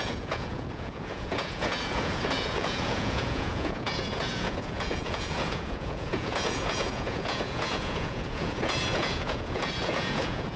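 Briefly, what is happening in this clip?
Freight wagons (covered hoppers and boxcars) rolling past close by.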